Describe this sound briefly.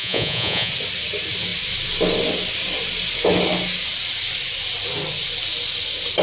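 A steel ladle knocks and scrapes against a steel pot as a thick semolina-and-dal batter is stirred.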